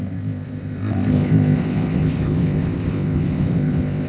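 A large vehicle's engine running steadily with a low hum as it drives through floodwater, with a rushing noise that grows louder about a second in.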